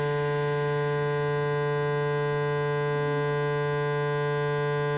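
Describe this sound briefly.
Loud, steady drone made of many held tones stacked together, unchanging throughout, with faint voices underneath.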